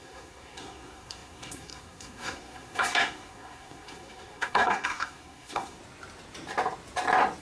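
Hard plastic clicks and clatters as an inkjet cartridge and its plastic holder are handled and set down on a desk, in a few short irregular clusters.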